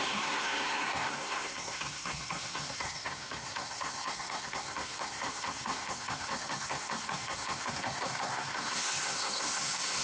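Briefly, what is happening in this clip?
Early Schoenner toy steam engine running under steam: a fast, even beat of the little engine's strokes over a steady hiss of steam.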